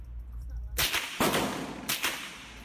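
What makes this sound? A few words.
rifle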